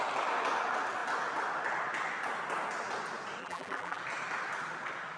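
Spectators applauding in a large, echoing sports hall. The clapping starts suddenly and slowly dies away over several seconds.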